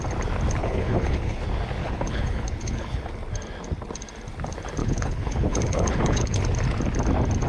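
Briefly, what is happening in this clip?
Mountain bike riding down a dirt singletrack: tyres rolling over dirt and dry leaves and the bike clattering over bumps, with wind buffeting the camera microphone. The noise swells and eases with the terrain.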